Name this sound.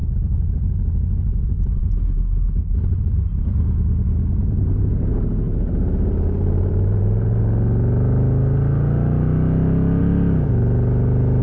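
car engine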